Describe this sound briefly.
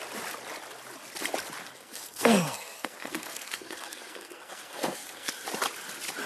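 Someone wading through a shallow creek: water sloshing and splashing around the legs with each step.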